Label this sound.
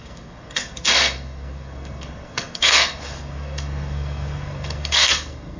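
cordless drill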